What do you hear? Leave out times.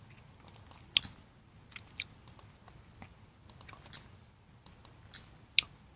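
Computer mouse clicking: a scattered handful of short, sharp clicks at irregular intervals over faint room noise.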